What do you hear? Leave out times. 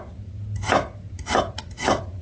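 Chef's knife cutting stacked slices of Korean radish into thin matchsticks on a wooden cutting board.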